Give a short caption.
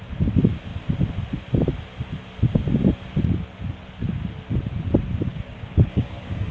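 Cabin noise inside a passenger e-jeep.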